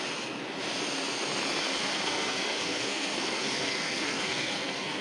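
Spray bottle of tap water hissing steadily as it rinses wet fingerprint powder off the adhesive side of tape, with a brief break about half a second in; the spray cuts off at the end.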